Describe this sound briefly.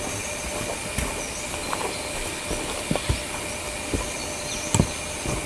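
Footsteps of two hikers walking on a dirt forest trail.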